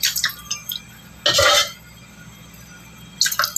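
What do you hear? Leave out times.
A metal ladle scooping leftover frying oil out of a wok: four short scrapes of the ladle against the wok as the oil is taken out.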